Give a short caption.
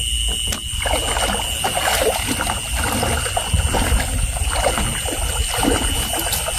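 Water splashing and dripping, with irregular knocks and rustles, as a fishing net is handled over the side of a small boat. A steady high-pitched whine runs underneath.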